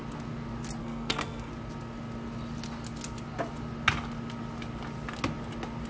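Scattered light clicks and knocks as cable plugs are handled and connected to a small thermal label printer, about half a dozen over a few seconds. A steady low hum sits underneath.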